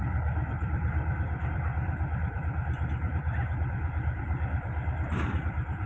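Passenger train pulling away slowly, its coaches rolling past close by with a steady low rumble. One sharp clank about five seconds in.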